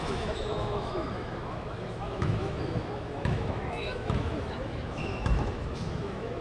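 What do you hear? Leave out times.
Basketball bouncing on a hardwood gym floor, in irregular single bounces and short runs of dribbling.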